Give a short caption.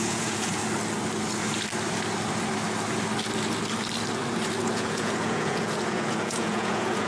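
Tractor's diesel engine running steadily with an even hum, with a few short sharp clicks over it.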